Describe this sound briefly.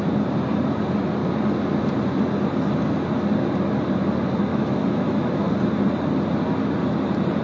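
Steady noise of engines and rushing air inside an airliner cabin, even throughout with no sudden sounds.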